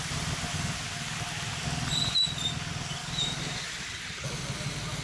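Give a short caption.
Motorcycle engine running steadily close to the microphone.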